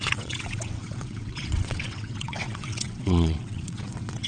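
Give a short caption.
A small engine running steadily with a low, even hum. Short, high calls from the flock of seabirds overhead are scattered through it.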